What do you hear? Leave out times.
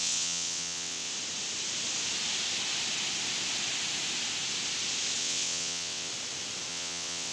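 Steady rushing of floodwater pouring through the open gates of a river barrage and churning below them.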